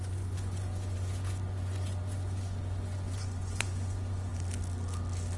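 A steady low hum, with scattered rustling and small creaks of rope being handled and worked at, and one sharp click about three and a half seconds in.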